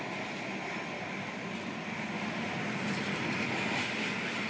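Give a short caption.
Freight train of tank cars rolling past below: a steady, loud noise of steel wheels running on rail.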